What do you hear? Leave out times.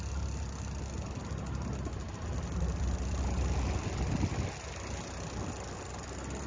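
A boat running at sea: wind buffeting the microphone in an uneven low rumble, over a steady rush of water along the hull.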